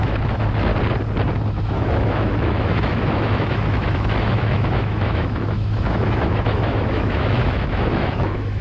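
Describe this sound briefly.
Honda Click 125i scooter's single-cylinder engine running steadily while being ridden, a constant low hum, with wind rushing and buffeting over the camera microphone in uneven gusts.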